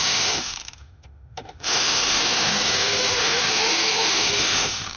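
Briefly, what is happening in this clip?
Cordless electric ratchet running the radiator mounting bolts in.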